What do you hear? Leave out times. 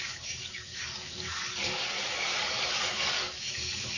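Tap water running from a pull-out sink sprayer into a stainless steel sink as a small dog is rinsed. The flow is steady.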